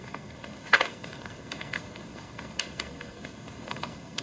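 Small screwdriver clicking and ticking against screws and the plastic base of an Asus Eee PC 1005HA netbook as the exterior retaining screws are driven back in: one sharp click about a second in, then a scatter of lighter ticks.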